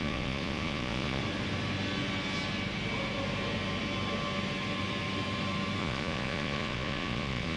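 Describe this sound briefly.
Weinig four-sided moulder running as boards are fed through, a steady loud machine whine over the rushing of the cutterheads and dust extraction.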